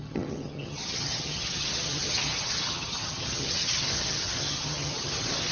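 Steady hiss of water spraying onto a rug, starting about a second in and stopping shortly before the end.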